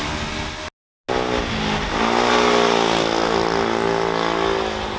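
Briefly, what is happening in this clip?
Sports motorcycle and car engines passing one after another, revving up and down through the gears, in a string of short clips with abrupt silent breaks between them.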